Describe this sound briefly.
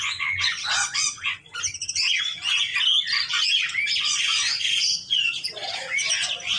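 A mixed aviary flock of parakeets, lovebirds, cockatiels and other small cage birds chirping and squawking over one another, high and shrill.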